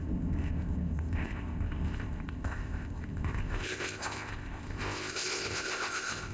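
Wind buffeting the microphone throughout. From about three and a half seconds in, two spells of gritty rattling hiss as quenched, glassy lava fragments pour out of a tin can into a cloth sample bag.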